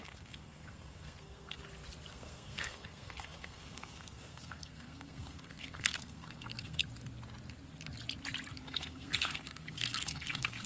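Catfish and small fish stirring in a bucket of muddy water: a few short wet splashes and knocks, about 2.5, 5.5 and 9.5 seconds in, over a steady low rumble.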